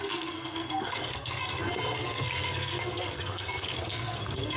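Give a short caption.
Steady rushing, water-like noise with a low hum, and a few light knocks of a wooden spoon in a steel pot.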